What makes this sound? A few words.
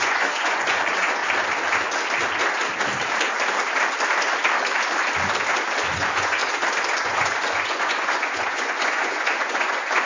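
audience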